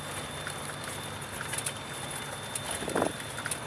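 Cab noise of a truck driving on a rough dirt road: a steady low engine drone and road noise with small rattles and clicks, and one brief louder bump about three seconds in.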